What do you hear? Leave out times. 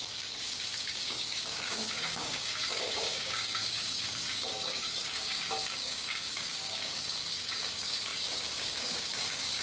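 Chicken pieces being par-fried in hot oil in a wok: a steady sizzling hiss, with a couple of clinks of a metal spatula against the wok and plate.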